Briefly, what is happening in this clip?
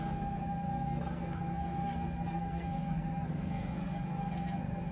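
Siemens C651 metro train, its traction motors and inverters running with steady whining tones under the rumble of the car as it slows through an elevated station.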